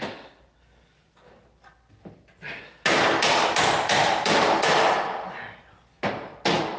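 Hammer striking a hollow metal door frame. A quick run of six blows, about three a second, starts about three seconds in, then three more near the end, each with a short metallic ring.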